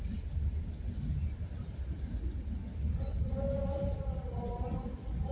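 Outdoor ambience: a steady low rumble with a few short, high, rising bird chirps, one about half a second in and another near the end. From about halfway, a faint wavering tone hums in the background.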